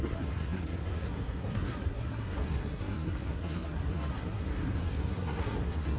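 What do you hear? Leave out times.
Freight train tank cars and a gondola rolling past on the nearest track: a loud, steady rumble of steel wheels on rail, with the clickety-clack of wheels over rail joints.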